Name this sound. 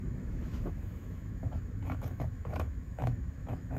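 wooden spoon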